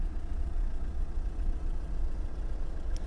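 Renault Megane 1.5 dCi four-cylinder diesel engine idling steadily, a low even hum heard from inside the car's cabin.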